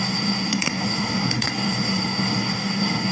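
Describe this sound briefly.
Computer mouse clicking: about fourteen single, sharp clicks at uneven intervals, the kind made while placing the points of a lasso selection one by one. A steady low hum and faint hiss run underneath.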